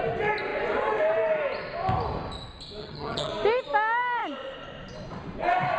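Voices of players and spectators in a gymnasium during a basketball game, echoing in the hall. A basketball thuds on the hardwood about two seconds in, and a loud wavering cry rises and falls near four seconds.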